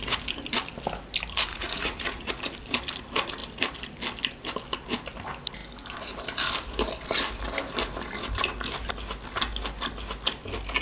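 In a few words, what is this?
chewing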